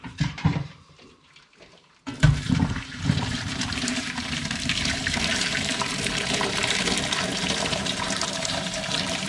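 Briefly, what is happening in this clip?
A few knocks.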